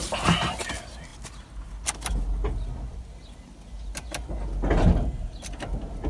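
Someone moving about inside a car's cabin: rustling, several short sharp clicks near the middle, and a low steady rumble underneath.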